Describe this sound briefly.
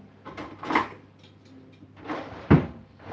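Kitchen drawer being opened and shut, with utensils rattled as cutlery is taken out: a few separate knocks and clacks with short rummaging between them.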